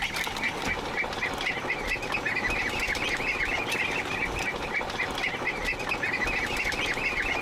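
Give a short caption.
A flock of domestic ducks calling, with a long run of quick repeated calls through most of it.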